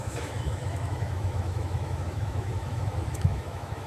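Low, steady background rumble with no speech, and a faint click about three and a half seconds in.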